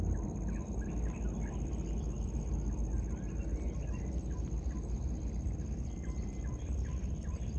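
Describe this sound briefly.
Spinning reel being cranked to retrieve a casting lure, with rows of short rapid ticks, over a low rumble and a steady high-pitched whine.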